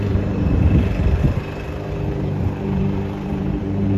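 Diesel locomotive engine running steadily as a BNSF local freight approaches, a low drone.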